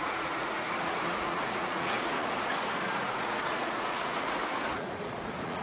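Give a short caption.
Heavy diesel semi-trucks hauling container trailers driving past close by: engines running with tyre and road noise.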